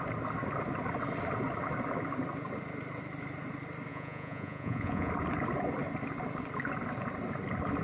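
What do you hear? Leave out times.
Underwater ambience on a scuba dive: a steady low hum with the diver's regulator breathing.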